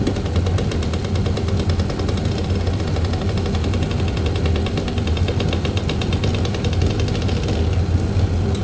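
Eggs boiling in water in a stainless steel pot, giving a fast, dense rattle of ticks. The rattle starts about half a second in and fades near the end, over a steady low hum.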